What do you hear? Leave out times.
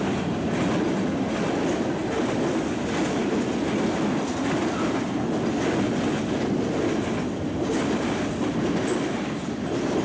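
Freight train of boxcars and tank cars rolling past: a steady rumble of steel wheels on rail, with repeated clickety-clack as the trucks cross rail joints.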